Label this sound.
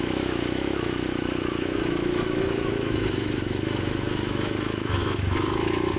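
motorcycle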